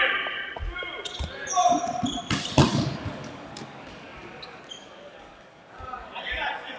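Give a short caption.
Dodgeball players shouting calls across a large, echoing gym, with rubber balls thudding on the hardwood floor and one loud ball smack late on.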